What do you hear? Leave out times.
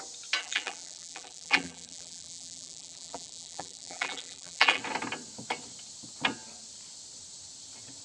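Black iron gas pipe being worked with a pipe wrench: scattered sharp metal knocks and clanks as the pipe is gripped and turned into its fitting, over a steady background drone of insects.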